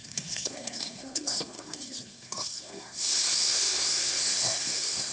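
Fingers stirring a yellow spice mix in a small steel bowl, with light clicks against the metal; about two and a half seconds in, the mix is poured into hot oil in a wok and breaks into a sudden loud sizzle that slowly dies down.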